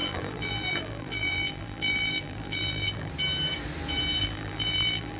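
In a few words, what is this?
reversing alarm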